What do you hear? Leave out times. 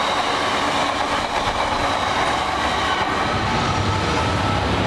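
A passenger train runs past a station platform, its wheels clicking over the rail joints.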